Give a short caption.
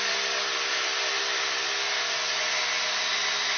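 Corded electric jigsaw running steadily while its reciprocating blade cuts through a wooden board along a fence, a continuous whirring motor hum with the hiss of the cut.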